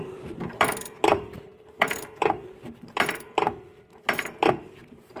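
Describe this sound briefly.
Hand ratchet clicking in repeated back-and-forth strokes, with small metal tool clinks, as a loosened nut on a car's rear anti-roll bar link is run off.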